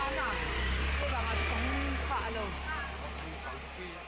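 Low rumble of a nearby motor vehicle's engine, swelling about a second in and then slowly fading, with people's voices over it.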